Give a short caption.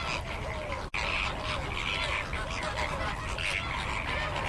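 A flock of greater flamingos calling together: a continuous, dense chatter of many overlapping goose-like honks.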